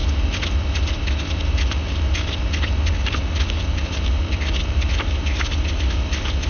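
Pages of a glossy photobook being turned and handled: a quick run of light paper flicks and rustles over a steady low hum.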